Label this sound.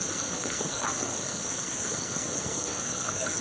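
crickets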